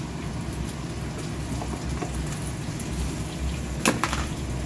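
Gopchang stir-fry sizzling in a frying pan on a gas stove, a steady hiss, as more leftover gopchang is tipped in. A sharp clatter about four seconds in.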